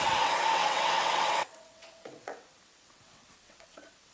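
Handheld electric dryer blowing steadily on wet watercolour paper, drying the paint, then switched off suddenly about one and a half seconds in. A few light knocks follow.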